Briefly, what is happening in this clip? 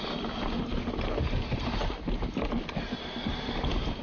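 Mountain bike descending a bumpy dirt trail: the tyres rumble over the ground while the bike rattles and clatters over rough spots, with frequent sharp knocks throughout.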